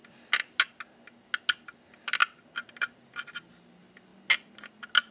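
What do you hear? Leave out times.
A pointed metal pick scratching and nicking the painted plastic side of a model freight car, cutting through the paint for a weathered look. It makes about fifteen short, sharp scratches and clicks at uneven intervals.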